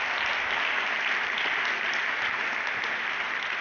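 A conference audience applauding steadily at the end of a talk.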